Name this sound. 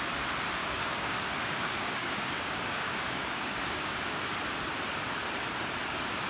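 waterfall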